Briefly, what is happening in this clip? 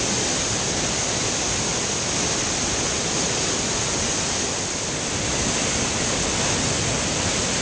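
Great Falls of the Passaic River.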